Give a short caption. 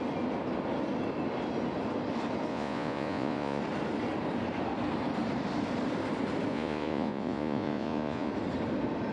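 Freight locomotive horn sounding a series of blasts for a grade crossing.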